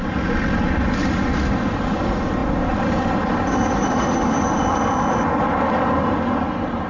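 Electric tram running: a steady rumble of wheels on rails that starts suddenly, with a thin high whine for a couple of seconds around the middle and the level easing a little near the end.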